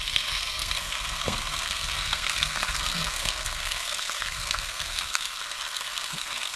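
Marinated pigeon halves sizzling as they brown in hot sunflower oil with fried onions in a pot, with a few light knocks as pieces are set down and moved.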